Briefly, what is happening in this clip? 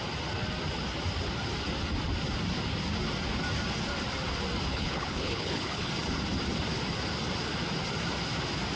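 Sea surf breaking in the shallows, mixed with wind on the microphone: a steady rushing noise with a heavy, fluttering low rumble.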